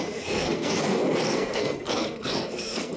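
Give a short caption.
RC drift car (Exceed RC Drift King with a GTR body) driving and sliding on a hardwood floor: its motor running and its tyres scrubbing across the wood, with many short clicks and knocks throughout.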